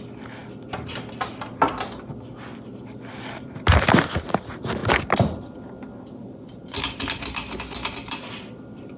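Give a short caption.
Hands working an unwired Littleton ceiling fan.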